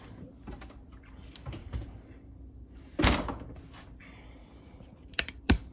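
Electric oven door swung shut with a single thunk about three seconds in, followed about two seconds later by two sharp clicks in quick succession.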